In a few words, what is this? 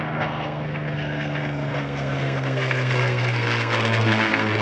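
propeller aircraft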